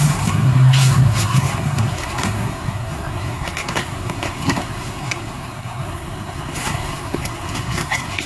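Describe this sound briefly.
A square sheet of paper being folded and creased by hand on a wooden tabletop.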